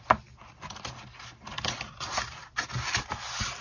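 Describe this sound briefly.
Paper and cardboard of a K-pop album being handled: the album sliding out of its cardboard sleeve, photobook pages turning and photocards being shuffled, heard as irregular rustling and scraping with small taps and knocks.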